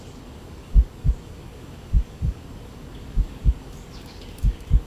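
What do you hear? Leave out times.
Slow heartbeat.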